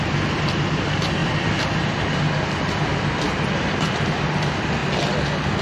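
Steady city traffic noise with a low, even engine drone, and faint scattered clicks of footsteps on the path.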